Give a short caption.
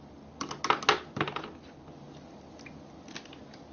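Soft, sticky slime being stretched, folded and squeezed by hand, giving off irregular sticky clicks and little pops, sometimes in quick clusters, with quiet gaps between.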